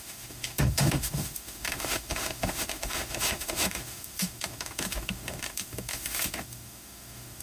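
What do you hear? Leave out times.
Scattered plastic clicks and taps from clear photopolymer stamps and a stamping platform being handled and pressed during rubber stamping, in two bursts.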